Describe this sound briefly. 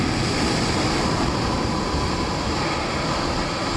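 Sport motorcycle engine running hard at speed under heavy wind rush, its note climbing in pitch and holding steady for long stretches.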